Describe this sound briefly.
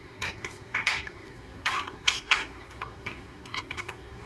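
Hard plastic parts of an RC car chassis clicking and knocking as a plastic cover is fitted and pressed into place by hand, in irregular sharp clicks. A faint steady hum underneath.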